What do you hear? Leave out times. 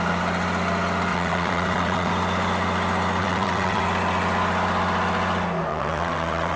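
Mitsubishi 6D16 inline-six diesel boat engine running loudly under way.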